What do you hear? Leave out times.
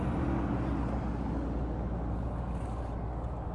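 Steady wind rumble over the camera microphone while riding along a highway shoulder. A truck passes on the far side of the road.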